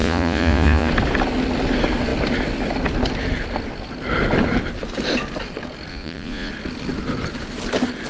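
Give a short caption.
Mountain bike riding a dirt trail: tyre noise on the ground, with the bike's knocks and rattles over bumps throughout.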